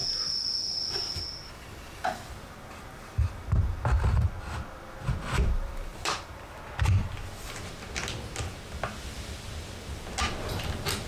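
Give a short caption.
Workshop assembly sounds: a long string of clicks and knocks from bar clamps being set on a plywood box and plywood parts being fitted together.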